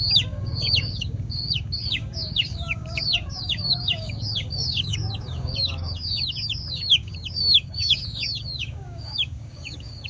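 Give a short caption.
A flock of young chickens keeps up rapid, high-pitched peeping, each peep falling in pitch.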